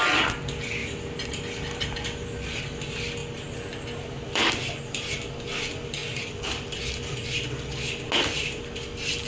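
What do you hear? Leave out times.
Metal utensils clinking and scraping against a ceramic plate and a metal wok as noodles are served and gravy is ladled over them: a handful of sharp, separate clinks.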